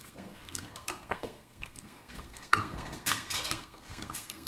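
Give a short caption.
Hands stripping the outer sheathing off 12-gauge non-metallic cable at a plastic outlet box: irregular rustling, scraping and clicking of cable, conductors and stripping tool, with a few brief squeaks.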